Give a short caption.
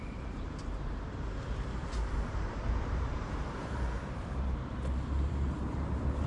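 City road traffic.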